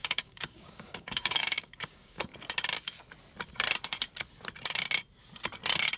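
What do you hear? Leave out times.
Manual ratcheting pipe threader being run in reverse to back the die head off a freshly threaded galvanized pipe end.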